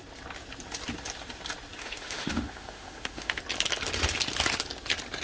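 Water with crabs in it at a rolling boil in a pot, bubbling with quick, irregular popping clicks that grow thicker and louder about three and a half seconds in.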